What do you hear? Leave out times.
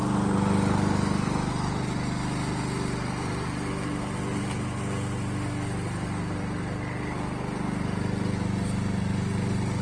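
Yardworks self-propelled gas lawnmower engine running steadily while cutting grass, its level swelling and sagging a little as the mower is pushed across the lawn.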